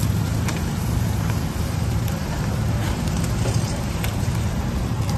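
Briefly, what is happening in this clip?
Seafood sizzling and crackling on a grill over a steady low hum.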